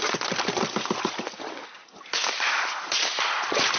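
Two shotgun shots about a second apart, each trailing off, fired at ducks flying over the marsh. Before them comes a run of small clicks and rustles.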